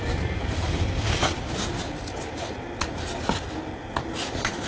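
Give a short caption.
Laser-cut MDF disc bases being pushed out of their sheet by hand: a soft rustle of handling.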